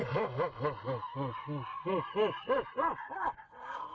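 A man's deep laugh, a rapid run of 'ha' syllables about four a second, each rising and falling in pitch. Near the end it gives way to a long held note.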